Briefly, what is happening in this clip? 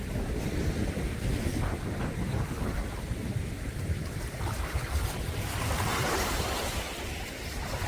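Wind rumbling on the microphone, with several louder rushing swells.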